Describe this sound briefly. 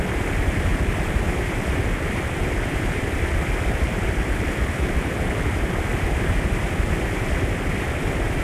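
Fountain water pouring from a spout and splashing down, a steady rushing noise.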